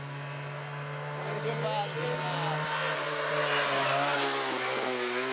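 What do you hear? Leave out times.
Small classic Fiat 500-style slalom race cars revving hard through the course, the engine note climbing and falling again and again as they accelerate and lift between gates.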